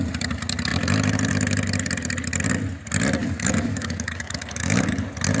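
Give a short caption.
Honda CB750 chopper's air-cooled inline-four engine running and revving, its sound rising and falling with the throttle and dropping away briefly a few times.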